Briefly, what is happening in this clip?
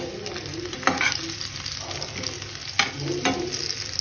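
Diced vegetables and onion sizzling in hot oil in a frying pan while a spatula stirs them, scraping and knocking against the pan several times.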